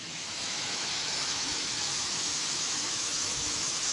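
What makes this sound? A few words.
plasma cutter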